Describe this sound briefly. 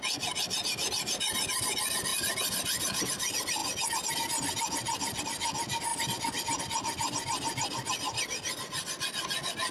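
CBN sharpening stone on the guide rod of a KosiM sharpener, stroked back and forth along a VG-10 knife's edge: a continuous scraping rasp. A few faint clicks come first as the stone is fitted.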